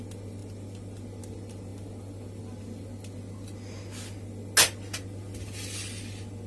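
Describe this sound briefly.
Cheese being grated on a flat steel hand grater over a pizza base, faint soft scrapes under a steady low hum.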